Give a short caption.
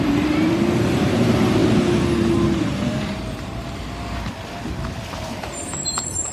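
Garbage truck engine revving as the truck pulls away.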